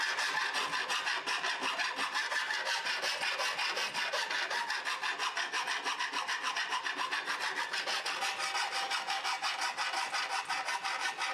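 Hand file rasping back and forth in quick, even strokes around the edge of a freshly hole-sawed hole in a sheet-metal plate, deburring the rough cut edge.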